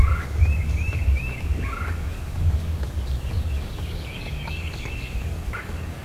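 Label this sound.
wild turkey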